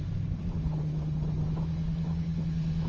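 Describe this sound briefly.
Land Rover Discovery's engine pulling under load up a muddy off-road climb, its note held steady.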